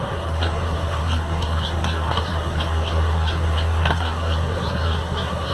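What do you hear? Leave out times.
Several baby chicks peeping.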